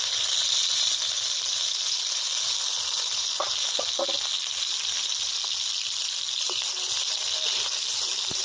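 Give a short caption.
Tomato pieces sizzling steadily in hot mustard oil in a karahi, with a few small crackles and spatters now and then.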